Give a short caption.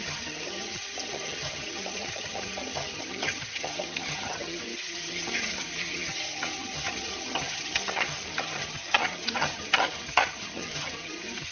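Sliced onions and bay leaves sizzling in hot oil in a frying pan as they brown, stirred with a steel spoon that scrapes and taps against the pan.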